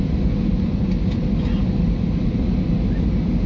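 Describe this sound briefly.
Steady passenger-aircraft cabin noise in flight: a deep, even rumble of engines and airflow, with a faint steady hum above it.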